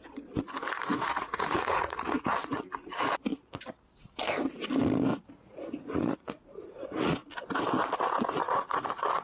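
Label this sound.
ice eating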